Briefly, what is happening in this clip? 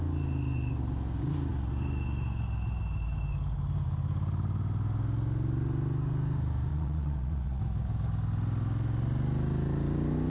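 Moped engine running under way, its pitch climbing and falling again and again as it speeds up and eases off.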